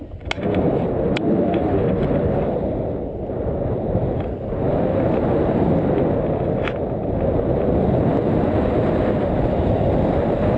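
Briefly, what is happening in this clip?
Wind buffeting a camera microphone in flight on a tandem paraglider.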